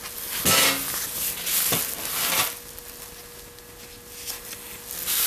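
Handling noise from a leather wallet on a metal tabletop: one sharp knock under a second in, then a smaller click and leather rustling, and a faint rustle near the end.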